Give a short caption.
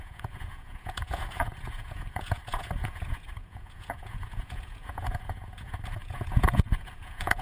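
Specialized Enduro Expert mountain bike descending a rough dirt trail at speed: a continuous rush of tyre and air noise with a low rumble, broken by constant rattling and sharp knocks of the bike over bumps.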